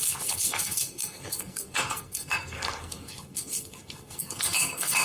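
Steel spoon scraping and clinking against a glass bowl as a thick, coarse ground chana dal paste is stirred and pushed together: irregular clicks and scrapes, with a quieter stretch midway.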